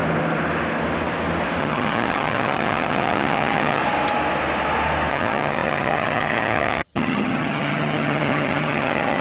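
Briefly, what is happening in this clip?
Motor vehicle engine and road noise from a moving vehicle. The engine note rises and holds a few times as it accelerates through the gears.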